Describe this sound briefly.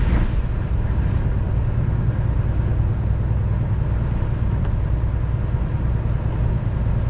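Inside a lorry cab on the move: the engine and the tyres on a wet road make a steady low drone.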